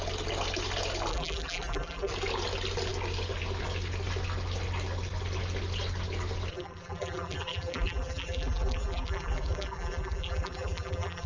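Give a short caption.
Hot-spring water running steadily from the spouts of an onsen drinking fountain and splashing into a stone basin, over a steady low hum.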